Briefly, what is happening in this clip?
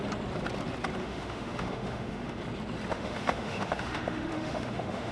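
Aldebaran Nao humanoid robots stepping and shuffling on a carpet field: scattered, irregular light clicks and taps over a steady background noise.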